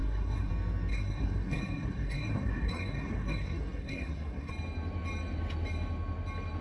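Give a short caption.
EMD SD40 diesel-electric locomotive with a two-stroke V16 engine, running with a strong steady low throb as it pulls the train in slowly.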